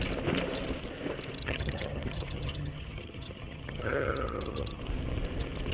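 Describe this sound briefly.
Mountain bike riding over rocky dirt singletrack, heard from a helmet camera: tyre noise on dirt and stone with frequent clicks and rattles from the bike over rocks, and wind rumble on the microphone.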